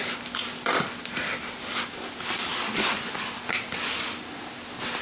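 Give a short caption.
Plastic GoPro mounts and camera housing being handled.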